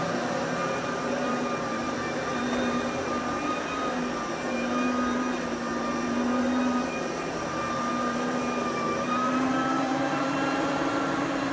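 Sebo BP60 cordless upright vacuum cleaner running on carpet: a steady motor whine that wavers slightly in pitch as it is pushed back and forth.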